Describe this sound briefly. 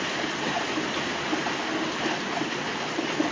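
Steady rain falling outside, an even wash of patter and running water, with a few sharper taps standing out.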